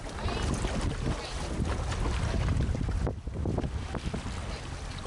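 Wind buffeting the microphone on open water: a steady low rumble that swells in gusts, with choppy water splashing against a boat's hull and a couple of short knocks about three and a half and four and a half seconds in.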